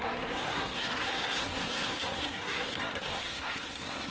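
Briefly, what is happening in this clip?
Oxy-fuel welding torch flame hissing steadily on a metal joint, with scattered crackles and snaps as filler rod is dipped into the molten puddle during a root pass.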